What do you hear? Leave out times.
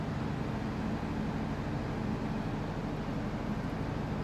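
Diesel engines of an Irish Rail InterCity train idling steadily while it stands at the platform, a constant low hum.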